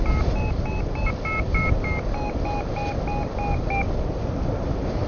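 Paragliding variometer beeping in short, evenly spaced tones, about three a second, the climb tone that signals the glider is in lift. The beeps stop about four seconds in, with one more near the end, over a steady rush of wind on the microphone.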